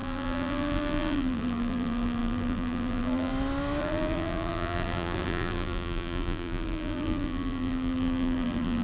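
Kawasaki ZX-6R 636's inline-four engine running under way, with a steady low wind rush over it. The engine note dips briefly about a second in, climbs for a couple of seconds from about three seconds in, then slowly falls away.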